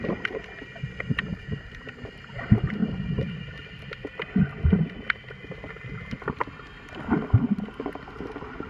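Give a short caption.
Underwater sound picked up by a camera below the sea surface: a steady high whining hum with irregular low thumps and knocks of moving water.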